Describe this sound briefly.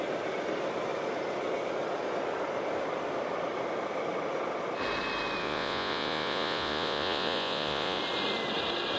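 Engine sound of radio-controlled scale trucks driving, over a steady hall din.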